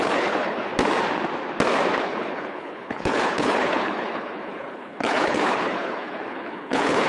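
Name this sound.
fireworks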